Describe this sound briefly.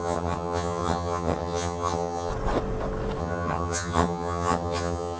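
Soft freezer frost being scraped up by hand and crunched between the teeth: a dense, irregular run of crisp crunches and crackles over a steady low hum.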